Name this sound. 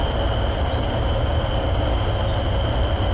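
insects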